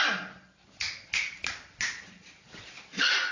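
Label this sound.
puppy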